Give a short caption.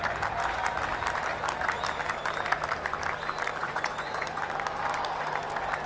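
Applause: many hands clapping steadily, an ovation for a batter walking off after a fine innings.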